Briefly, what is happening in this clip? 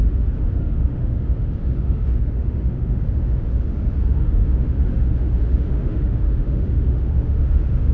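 Steady low rumble of outdoor waterfront ambience: wind buffeting the microphone, mixed with engine noise from passing ferries and traffic.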